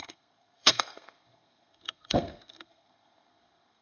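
BSA air rifle shooting: a handful of sharp cracks and clicks, the two loudest about a second and a half apart, the first with a short ringing tail, from the shot and the rifle's action being worked.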